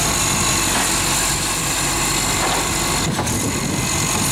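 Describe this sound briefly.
Side-loader garbage truck's diesel engine running steadily.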